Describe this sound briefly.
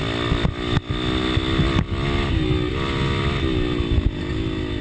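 Enduro dirt bike engine heard on board, its pitch rising and falling as the throttle is opened and closed over a bumpy dirt trail. Several sharp knocks from the bike jolting over bumps.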